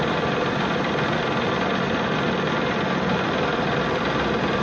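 Metal lathe running steadily, spinning a Bosch 80 amp alternator rotor while a tool bit skims its copper slip rings.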